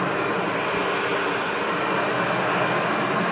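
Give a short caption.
Oxy-Dry Workhorse upright vacuum cleaner running steadily on carpet, with a held hum under its airflow noise.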